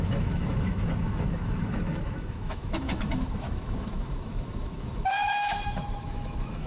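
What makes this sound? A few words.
steam whistle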